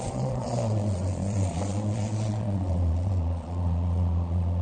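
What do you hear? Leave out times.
An engine running with a low, steady hum.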